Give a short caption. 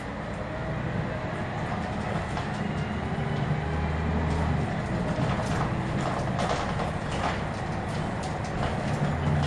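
Interior sound of a Scania L113CRL bus's rear-mounted 11-litre six-cylinder diesel as the bus pulls away and drives on.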